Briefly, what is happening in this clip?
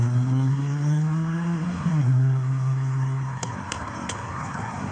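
A vehicle engine accelerating.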